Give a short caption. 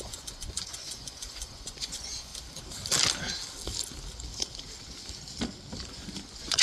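Phone in a loose bicycle handlebar mount rattling and knocking over bumps while riding, over a constant low rumble. Sharp knocks come now and then.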